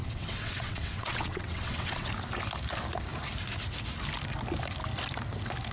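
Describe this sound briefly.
Hands squeezing and crumbling lumps of wet red soil paste in a tub of muddy water: wet squelching and sloshing, with many small crackles as the clods break apart, over a steady low rumble.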